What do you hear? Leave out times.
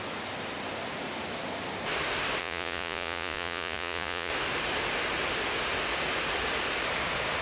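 Water pouring over a wide low dam spillway: a loud, steady rush that changes in level several times.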